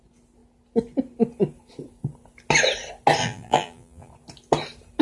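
A woman gives a quick run of short laughs, then coughs hard four times starting about two and a half seconds in, choking on melon juice that went down the wrong way.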